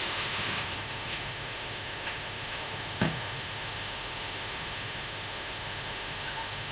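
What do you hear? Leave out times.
Steady hiss of steam from a stovetop pressure cooker.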